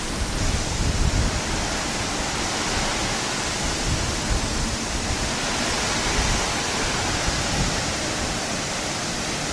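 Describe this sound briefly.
Typhoon wind rushing steadily through the trees, swelling and easing, with irregular gusts rumbling on the microphone.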